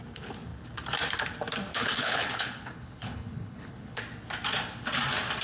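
Aluminium foil crinkling and clattering as a foil-covered dish is handled and put into the oven, in two spells of dense clicks: about a second in, and again after four seconds.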